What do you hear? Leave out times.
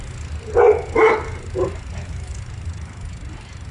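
An animal barking in short sharp bursts.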